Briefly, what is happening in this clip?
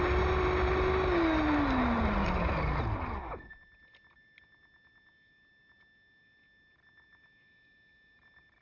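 Radio-controlled off-road truck's motor and drivetrain, heard from on board.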